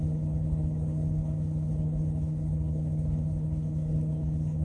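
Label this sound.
pottery wheel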